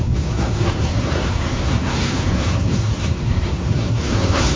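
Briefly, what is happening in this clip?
Nylon shell of a down parka rustling as the hood is pulled up over the head and the collar is zipped.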